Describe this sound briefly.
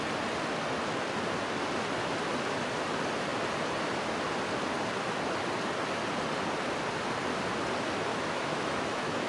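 Fast mountain stream rushing over rocks in white water, a steady, unbroken rush.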